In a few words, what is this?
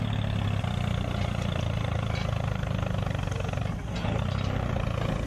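toy motor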